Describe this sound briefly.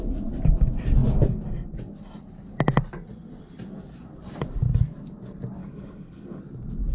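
Fillet knife working meat off a hanging deer carcass.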